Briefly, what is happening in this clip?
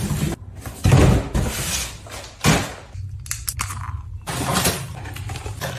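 Plastic and paper packaging being unwrapped by hand: irregular crinkling and tearing, with a few sharper, louder crackles.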